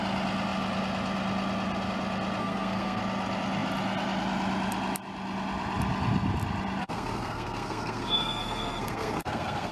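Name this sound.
tow truck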